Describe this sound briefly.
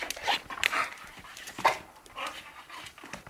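Two young dogs play-fighting and wrestling, panting hard and making short, irregular play noises.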